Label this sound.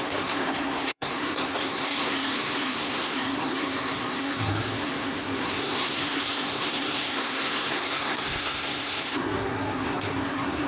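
frying chicken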